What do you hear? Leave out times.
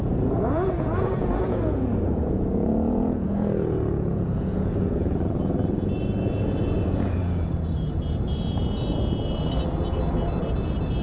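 Many motorcycle engines running together in a mass ride, revving up and down over a steady engine din.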